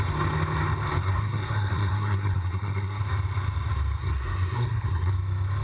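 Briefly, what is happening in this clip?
Side-by-side UTV's engine running under way, heard from inside the open cab.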